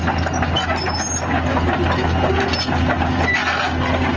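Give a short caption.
Caterpillar 320C hydraulic excavator's diesel engine running steadily, a constant low drone with a faint hum above it and scattered faint short squeaks.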